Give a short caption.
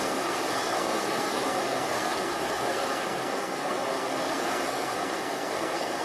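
Steady rush of ocean surf breaking on a sandy beach, slowly swelling and easing.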